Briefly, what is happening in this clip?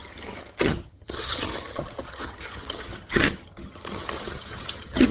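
Hands kneading and folding glossy slime mixed with soft clay and foam beads.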